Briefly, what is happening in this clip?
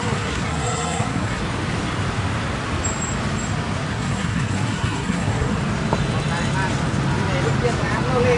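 Busy city street traffic: a steady low rumble of motorbike and car engines passing and idling at a junction.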